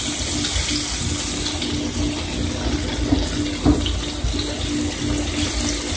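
Flour-battered chicken gizzards deep-frying in hot oil in a wok: a steady, dense sizzle with a few small crackles.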